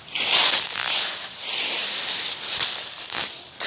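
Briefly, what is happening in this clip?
Dry fallen leaves rustling and crunching in a leaf pile, in irregular bursts close to the microphone as someone moves through and stirs the leaves.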